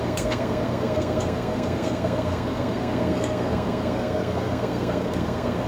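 A few light, scattered clicks of small plastic model road wheels being picked up and set down on a work board, over a steady background hum.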